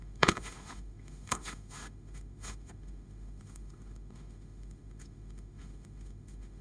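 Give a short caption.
Plastic slime capsule being opened with sharp clicks.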